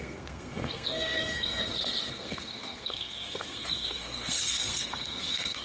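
High, bird-like chirping that starts about a second in and carries on steadily, with a person's footsteps ticking under it.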